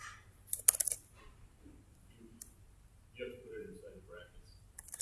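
Computer keyboard and mouse clicks: a quick cluster of sharp clicks about half a second in, then a few scattered ones. A brief low murmur of a voice comes partway through.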